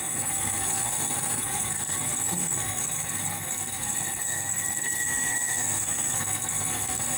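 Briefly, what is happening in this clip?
1940s Sheldon engine lathe running steadily with the chuck spinning while a parting tool is fed in on the cross feed to cut off the workpiece. A thin squeal from the cut comes and goes over the machine's hum.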